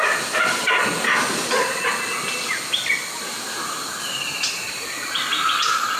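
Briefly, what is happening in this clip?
Forest ambience with birds calling.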